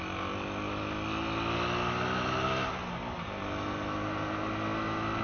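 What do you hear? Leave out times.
Honda CG Fan 125's single-cylinder four-stroke engine accelerating under way.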